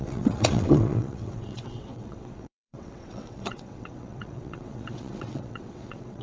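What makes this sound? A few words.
sound effects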